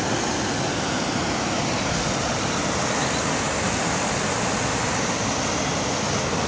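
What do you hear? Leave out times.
Steady rushing noise of fast-flowing muddy floodwater spreading over a field after heavy rain.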